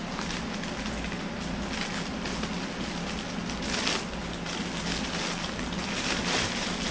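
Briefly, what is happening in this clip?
Clear plastic packaging crinkling and rustling in irregular bursts as it is handled and pulled out of a cardboard box.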